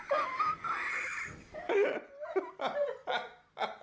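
A person laughing: a long wavering laugh, then a string of short bursts of laughter.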